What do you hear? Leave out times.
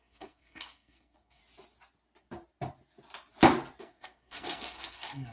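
Metal rods clinking and sliding out of a cardboard tube, with scattered knocks and clicks as the parts are handled on a table.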